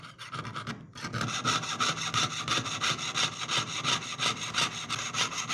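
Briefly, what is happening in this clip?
Jeweler's saw cutting through thin engraved metal sheet, piercing out the background of the design: rapid up-and-down rasping strokes.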